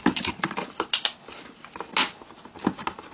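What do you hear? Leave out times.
Hook knife cutting out the bowl of a wooden spoon.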